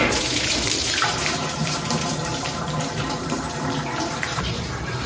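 Water pouring from a tap into a cast iron clawfoot tub and splashing on the bottom near the drain. It starts abruptly and runs steadily.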